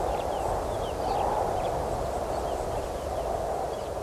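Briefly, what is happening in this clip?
Steady outdoor ambience, a hiss with a low rumble beneath, with faint, short high bird calls scattered through it.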